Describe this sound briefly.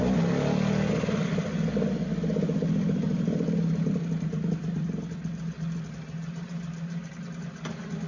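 1974 Mercury 4 hp single-cylinder two-stroke outboard running in a test barrel.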